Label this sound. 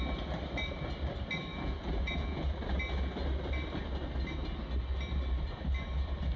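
commuter train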